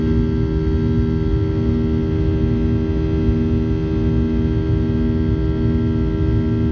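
Cabin noise of a Boeing 737-800 climbing after takeoff: its CFM56-7B turbofans and the rushing air give a steady loud rumble under a low droning hum. One note of the hum swells and fades about once a second.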